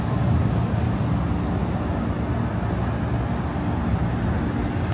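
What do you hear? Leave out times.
Outdoor street ambience.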